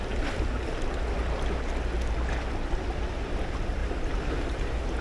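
Sea water washing and lapping among the concrete tetrapods of a breakwater as the tide pushes in: a steady wash over a low rumble.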